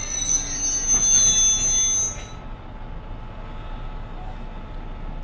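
NJ Transit commuter train rolling past with a high-pitched metallic squeal from its wheels or brakes, which stops a little under halfway through. The steady rumble of the train continues after it.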